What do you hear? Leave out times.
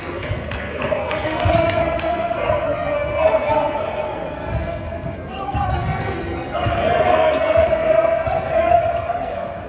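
Ball bouncing on a hardwood basketball court during live play, among shouting and chatter from players, benches and spectators, echoing in a large gymnasium.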